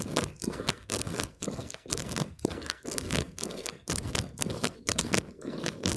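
Footsteps crunching on a frost-covered path at a steady walking pace, about two steps a second, over a low rumble.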